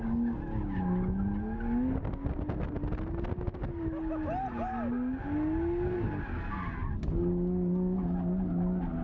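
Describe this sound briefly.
Nissan R32 Skyline GTS-t drift car heard from inside the cabin, its engine revving up and dropping back again and again through a drift run, over the noise of skidding tyres.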